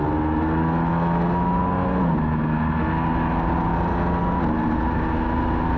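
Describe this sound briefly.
Middleweight superbike race motorcycle engine at racing speed.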